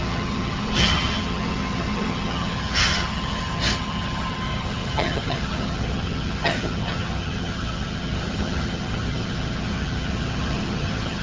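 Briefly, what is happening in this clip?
Steady low drone of a fire engine's motor running, with a few short knocks and clanks from work on the burned-out car.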